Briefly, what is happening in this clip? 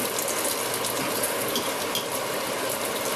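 Strips of smoked bacon sizzling in a black frying pan, a steady crackle with many small pops of spitting fat, as they fry to nearly crisp.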